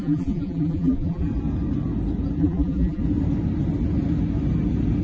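Cabin noise of an Airbus A320neo in its climb after takeoff: a steady, loud, low rumble from its CFM LEAP-1A engines and the airflow, heard from a window seat over the wing.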